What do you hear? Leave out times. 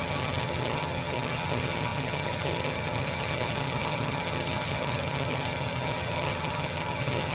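Steady low electrical hum over a faint even hiss, unchanging throughout, with no other events.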